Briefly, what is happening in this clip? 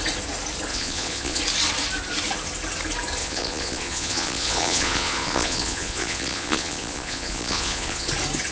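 Hands handling a jackfruit stem.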